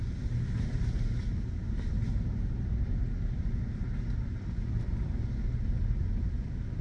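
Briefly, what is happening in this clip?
Ford F-150 pickup driving along a dirt road, heard from inside the cab: a steady low rumble of engine and tyres.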